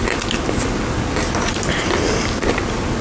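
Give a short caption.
Close-miked eating of fried chicken by two people: biting and chewing with scattered sharp crunches and clicks.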